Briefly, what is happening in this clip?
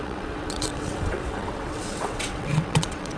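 A few short clicks of computer mouse and keyboard use.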